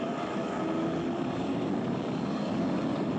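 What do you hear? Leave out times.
Motorcycle engine running steadily as the bike rides along, its pitch repeatedly rising and falling with the throttle, over a constant rush of road and wind noise.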